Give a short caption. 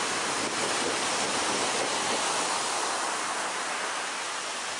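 Big ocean surf breaking and whitewater rushing, a steady dense wash of noise with wind buffeting the microphone.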